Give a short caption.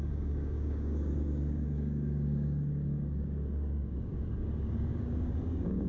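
Semi trucks' diesel engines rumbling steadily as they roll slowly past.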